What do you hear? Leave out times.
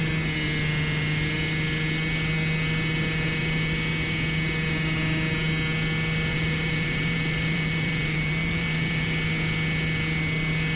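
Slowstick RC plane's electric motor and propeller running at high throttle: a steady whine over propeller buzz.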